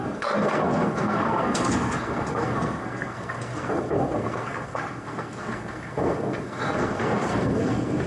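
Candlepin bowling: a ball strikes the candlepins with a sudden clatter about half a second in, followed by a steady rumble of balls rolling on the lanes. A second crash of pins comes near the end.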